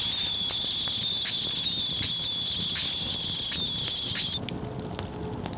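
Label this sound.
pressure cooker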